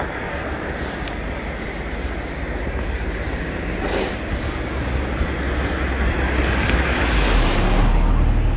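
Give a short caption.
A car passing along the road.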